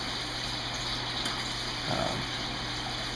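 Water running steadily into an acrylic aquarium sump as it is filled for a leak test, with a steady low hum underneath.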